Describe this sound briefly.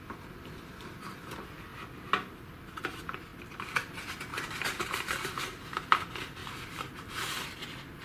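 Thin cardboard valve carton being opened and unfolded by hand.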